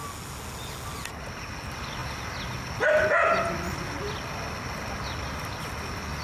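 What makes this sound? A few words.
dog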